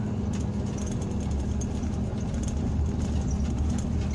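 Scania K340 coach engine and drivetrain running at speed, heard from inside the cabin as a steady low drone, with light clicks and rattles over it.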